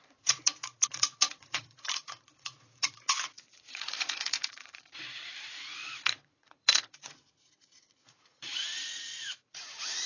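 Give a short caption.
Cordless drill-driver run in three short bursts, its whine rising and falling in pitch as screws are backed out to dismantle the part, with clicks and knocks of wooden and plastic parts being handled and lifted off before and after.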